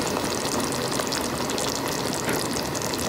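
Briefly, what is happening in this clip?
Hot cheesy corn dip sizzling and bubbling in its baking pan.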